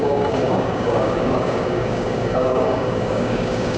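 New York City subway train running in the station, a steady whine over continuous noise, with people's voices mixed in.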